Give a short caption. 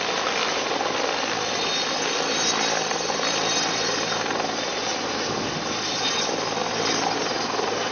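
Helicopter's main rotor and turbine engines running at full power as it approaches and sets down on a helideck, a steady loud din.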